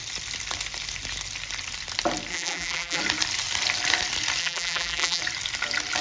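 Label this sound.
frying oil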